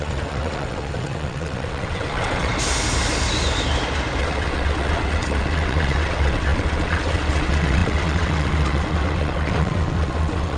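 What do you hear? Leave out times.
Freight train rolling slowly past: a steady low diesel locomotive rumble under the clatter of the freight cars' wheels on the rails.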